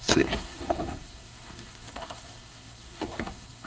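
A few faint, brief knocks and clicks from a plastic coil housing's back cover being worked loose and lifted off.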